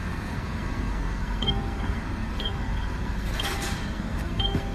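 Mercedes-Benz S550 warning chime repeating about once a second, four strikes starting about one and a half seconds in, over a low steady rumble. It is the car's warning that the driver's door is open while the car is in drive.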